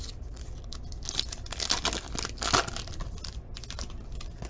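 Foil wrapper of a Panini Court Kings basketball card pack being torn open and crinkled by hand: a run of crackly tearing and rustling, loudest around the middle.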